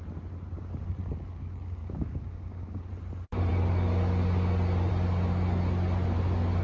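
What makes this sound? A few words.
locomotive engine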